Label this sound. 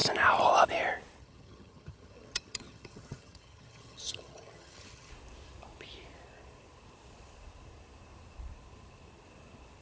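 bird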